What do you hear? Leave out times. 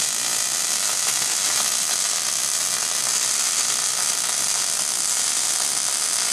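MIG welding arc running on 3/16-inch steel plate.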